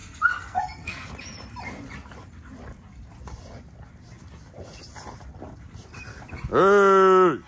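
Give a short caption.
XL American Bully dogs and puppies play-fighting, with scuffling throughout.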